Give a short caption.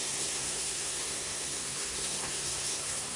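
Steady high hiss with a faint low hum underneath, and a couple of light clicks.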